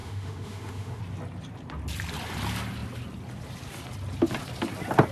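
Sailing yacht's inboard engine running steadily at idle as the boat comes alongside its berth. Near the end come a few sharp knocks as crew step off onto the pontoon with a mooring line.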